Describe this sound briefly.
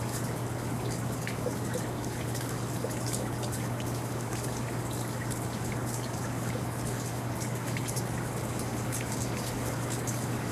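Rain dripping and pattering in many small, scattered ticks over a steady low hum.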